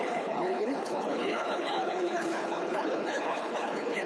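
Many people talking at once in a large indoor sports hall: a steady, unbroken babble of overlapping voices.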